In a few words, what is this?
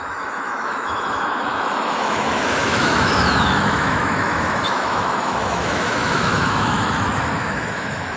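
bird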